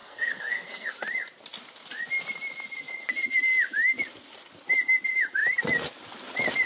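A high whistled call in four phrases, each a held note broken by quick downward dips. Near the end, two sharp crunches of footsteps in dry leaves.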